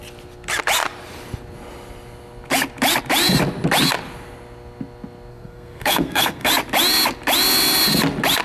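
Cordless drill run in short bursts while drilling holes through a plastic kayak sonar pod, its whine rising as it spins up. A brief burst about half a second in, then two clusters of bursts, one around the middle and a longer one near the end.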